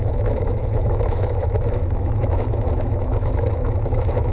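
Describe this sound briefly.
Steady rumble of a vehicle rolling down a rough gravel track at about 25 km/h, with heavy wind buffeting on the action-camera microphone and a constant patter of small clicks from the stones.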